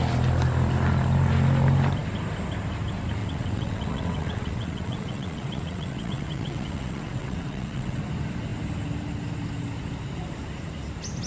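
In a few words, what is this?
engine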